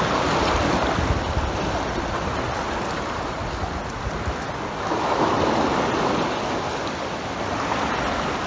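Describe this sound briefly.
Small waves washing against rocks at the shoreline: a steady rush of water that swells and eases a few times.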